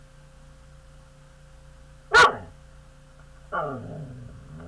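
A husky barks once, loudly, about two seconds in. It then makes a longer, wavering vocal sound that falls in pitch, in two stretches.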